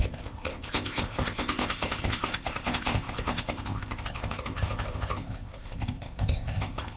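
Egg, sugar and milk batter being beaten in a bowl: a fast, continuous clatter of the beater against the bowl.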